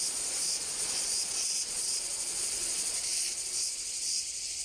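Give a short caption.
A dense, high-pitched chorus of insects shrilling with a fast pulsing beat, steady throughout, over a fainter outdoor haze.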